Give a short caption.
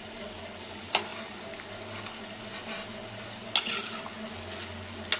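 Stuffed potato-paneer gujiya deep-frying in hot oil with a steady sizzle, broken by a few sharp clicks of a utensil against the pan.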